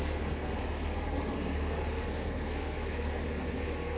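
Mercedes-Benz O405 city bus's rear-mounted diesel engine running steadily, heard from inside the bus as a constant low drone with road and cabin rumble.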